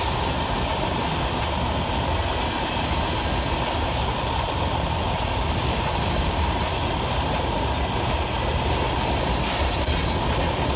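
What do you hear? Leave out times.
Empty open-top coal cars rolling past at steady speed: a continuous rumble of steel wheels on the rail, with a few sharp clicks from the wheels and couplings.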